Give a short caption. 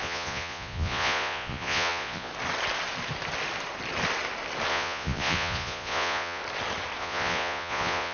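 A hall full of children clapping together.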